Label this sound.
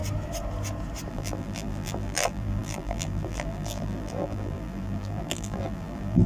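screwdriver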